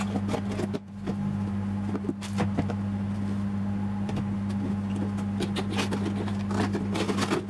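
Cardboard toy boxes being handled and opened: a busy run of irregular scrapes, taps and rustles over a steady low hum.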